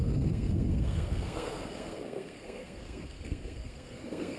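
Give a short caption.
Wind buffeting a skier's camera microphone while skiing downhill, with skis hissing over packed snow.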